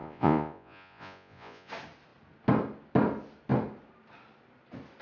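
Sharp knocks struck in quick runs of two or three, about half a second apart, each with a short ring: hard tapping on the tub and stone surround during installation.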